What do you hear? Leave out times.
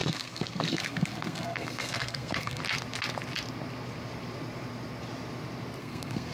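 A cat wrestling with a fuzzy plush toy, grabbing and kicking it.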